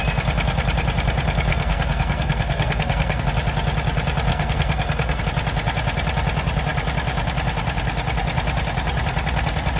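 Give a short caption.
Farm tractor's diesel engine running loud and steady.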